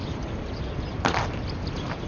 Taipei, Taiwan - Footsteps
Honor Guard, Footsteps, Sony ECM-MS907, Sony Hi-MD MZ-RH1